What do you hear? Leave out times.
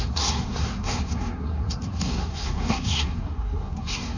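Chef's knife sawing through seared beef on a wooden cutting board: about five quiet rasping slicing strokes, several ending in a light tap of the blade on the board.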